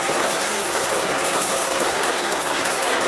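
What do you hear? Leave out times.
GMC C7000 dump truck's engine running steadily as the truck drives along with its snow plow down, a dense, even noise with no let-up.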